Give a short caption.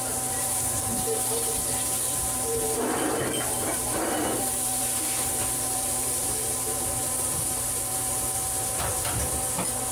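Food sizzling as it cooks: a steady high hiss over a faint steady hum.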